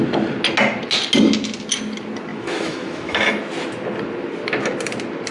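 Steel hand tools clinking and clicking as a socket on an extension is fitted and worked on a nut at the steering gearbox's pitman arm. There is a quick run of sharp clanks in the first two seconds and a few lighter clicks later.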